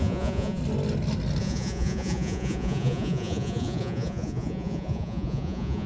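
A burnout car's engine running loud at high revs, held steady with little let-up.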